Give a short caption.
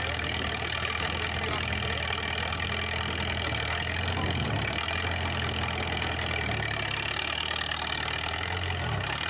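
Four-cylinder water-cooled Waukesha FC engine of a Clark CA-1 airborne bulldozer running steadily as the small crawler dozer is driven, its note dipping briefly a few times.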